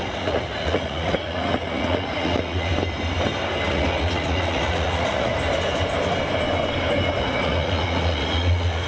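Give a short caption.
Passenger train passing at speed, its coach wheels clattering rapidly over the rail joints.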